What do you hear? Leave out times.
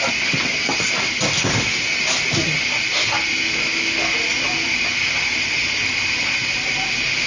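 Steady background hiss.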